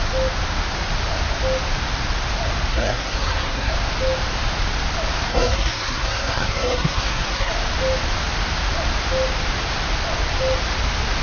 14:24 Berlin, Wuhletal - wetland / forest ambience
Deutschland, 12 June 2021, ~14:00